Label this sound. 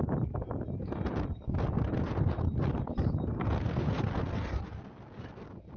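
wind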